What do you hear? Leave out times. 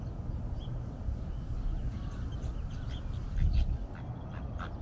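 A flock of flamingos honking in short calls.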